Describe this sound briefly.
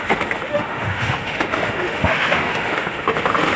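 Water splashing and sloshing with irregular wet slaps and knocks as batfish and a fishing net are handled on a bamboo fish-corral platform.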